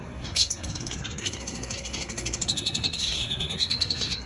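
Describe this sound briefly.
A small caged flock of Java sparrows chirping, with short sharp calls coming one after another.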